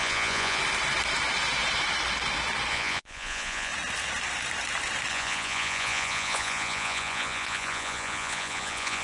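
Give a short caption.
Steady hiss of rain and running water on a wet street, with scattered faint ticks.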